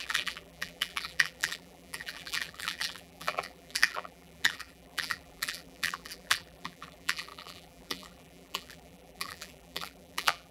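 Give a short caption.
Fork whisking eggs, milk, sugar and cinnamon in a bowl.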